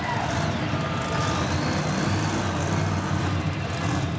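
Monster truck engines running with a loud, steady low rumble in an indoor arena.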